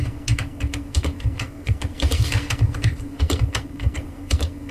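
Computer keyboard typing: a run of light, irregularly spaced keystrokes as code is edited.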